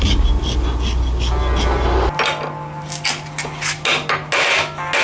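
Metal clinking and scraping as the steel crankshaft of a Predator 212 engine is handled, then a series of sharp metallic ball-peen hammer taps on the crankshaft in the second half, knocking off the governor drive gear.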